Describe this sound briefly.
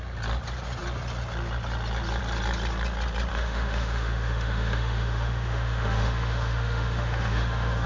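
Komatsu D20A crawler bulldozer's diesel engine running steadily with a low, even hum.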